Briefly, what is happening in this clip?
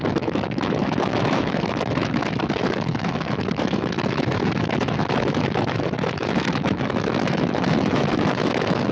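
Steady wind rush buffeting the microphone of a camera on a motorcycle moving at highway speed, a loud, even roar with no breaks.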